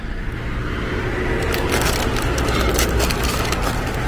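Paper food sleeves and wrappers rustling and crinkling as they are handled, thickest from about one and a half seconds in, over a low steady rumble.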